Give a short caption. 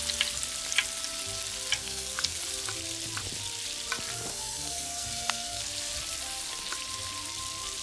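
Battered cauliflower florets deep-frying in hot oil in a miniature clay pot: a steady sizzle with small pops and crackles.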